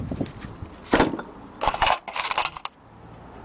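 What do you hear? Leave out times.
Metal clock-repair tools and small parts being handled and set down: irregular clinks and clatters, many in quick clusters of several knocks, with handling noise between.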